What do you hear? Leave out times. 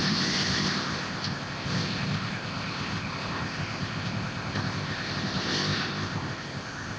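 Steady engine noise of a motor vehicle running nearby, its pitch drifting up and down a little, with a hiss in the high range that swells and fades.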